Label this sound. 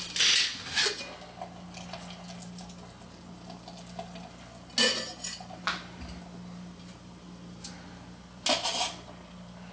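cocktail shaker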